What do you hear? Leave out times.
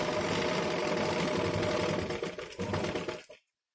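Sewing machine stitching through layers of fabric at a steady running speed.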